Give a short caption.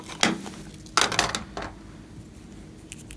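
Plastic makeup containers being handled and opened: scattered clicks, taps and scrapes.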